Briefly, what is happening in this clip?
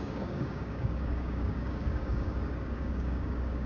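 Heavy diesel engine idling with a steady low drone.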